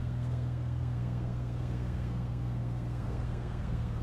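Boat's Yamaha outboard motor running steadily underway: a low, steady hum with a rush of wind and water over it.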